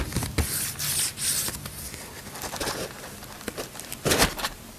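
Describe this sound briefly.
Cardboard sweets box handled and opened by hand: fingers tapping, sliding and scraping on the card with crinkly, tearing sounds as the lid comes off.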